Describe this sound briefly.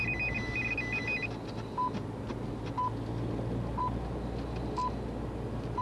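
RAI radio time signal (segnale orario) heard over a car radio. A short burst of warbling coded data tones comes first.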